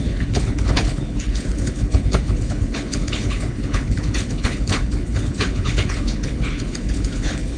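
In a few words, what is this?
clicks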